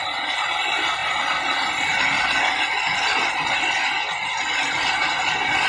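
Flat-belt-driven abrasive wheel running steadily, with the continuous hiss of a chef knife's handle being ground against it to shape it.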